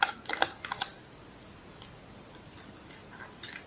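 Small, sharp plastic clicks and taps from handling a clear SJ4000 waterproof housing and its back door at the hinge: a quick cluster in the first second, then a few faint ones near the end.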